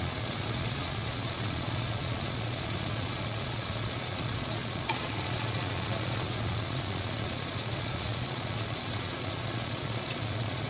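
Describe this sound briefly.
Pickup truck engine idling steadily under the open hood.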